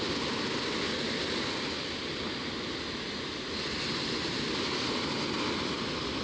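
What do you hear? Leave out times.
Sea surf breaking and washing up a sandy shore.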